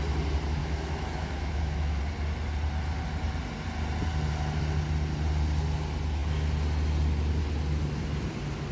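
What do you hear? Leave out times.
Hydraulic excavator's diesel engine running steadily while it lifts and sets precast concrete U-ditch segments.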